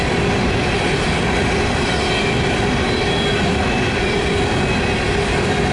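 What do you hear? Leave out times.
Coal hopper cars of a freight train rolling past at close range: a steady, loud rumble of steel wheels on the rails, with steady high-pitched wheel squeal ringing over it.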